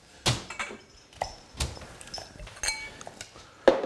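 A chef's knife chopping fresh dill on a wooden cutting board in about half a dozen irregular strokes, with a couple of light clinks.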